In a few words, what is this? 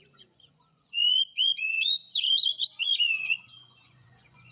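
magpie-robin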